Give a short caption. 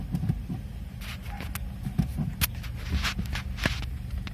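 Keys clicking and jangling at the ignition.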